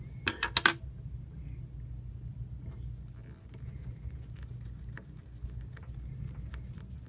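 Fine fly-tying scissors snipping the excess feather at the hook: a quick cluster of four or five sharp metallic clicks about half a second in, followed by faint scattered ticks.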